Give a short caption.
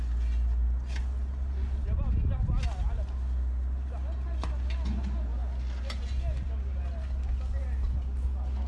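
Rakes and shovels scraping and clicking on dry, burnt ground.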